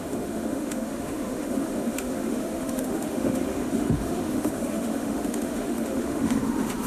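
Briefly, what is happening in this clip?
Steady road and rain noise inside a moving car.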